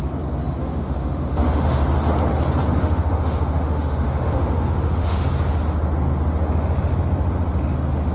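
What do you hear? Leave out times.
A steady, low engine drone, a deep hum with a few faint clicks over it.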